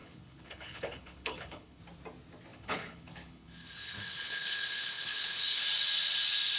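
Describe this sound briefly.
Narrow-gauge steam tank engine No. 7 on the Vale of Rheidol line: scattered metallic clanks and knocks over a low rumble as it moves.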